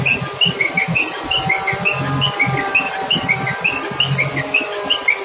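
A bird chirping over and over, short high notes alternating between two pitches two to three times a second, over a low, uneven rumble.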